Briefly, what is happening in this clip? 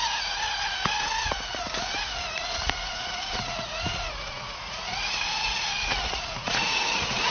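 RC4WD Bully 2 rock crawler's electric motor and geartrain whining, the pitch wavering up and down with the throttle as it crawls.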